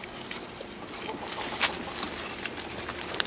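Goats pulling oak leaves off the branches and chewing them: soft scattered snaps and rustles, with one sharper snap about one and a half seconds in and a short run of clicks near the end. A steady high insect drone runs underneath.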